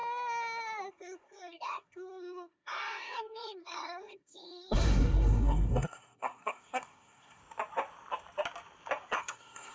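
A high-pitched comic voice sings in short phrases. A little over four and a half seconds in, a loud boom lasting about a second cuts it off, and a quick run of short sharp sounds follows.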